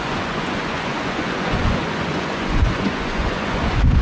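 Steady rain falling, an even hiss. A short low thump about four seconds in, with a fainter one a second before it.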